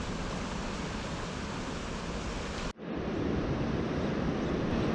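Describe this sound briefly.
Steady rush of a fast-flowing river current over rock.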